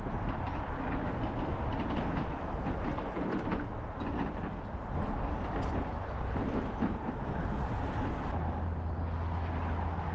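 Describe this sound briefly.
Steady rumble of highway traffic alongside, mixed with wind noise on a bicycle-mounted action camera while riding.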